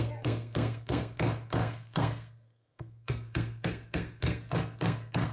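Claw hammer driving nails into a small pine block, a quick even run of strikes about three a second, each ringing briefly. There is a short pause about halfway, then the strikes resume.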